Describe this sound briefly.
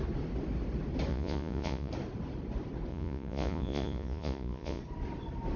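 An R62 subway train pulling into the station.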